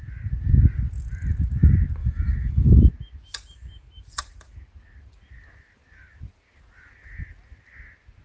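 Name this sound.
bird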